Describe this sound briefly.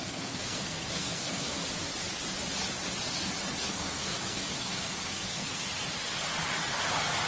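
Steady, loud, hissing noise of packaging-tape production machines running in a factory hall, with a faint low hum beneath.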